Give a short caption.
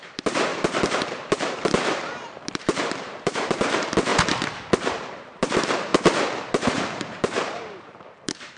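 Fireworks display: aerial shells bursting, with many sharp bangs in quick succession over a continuous hiss.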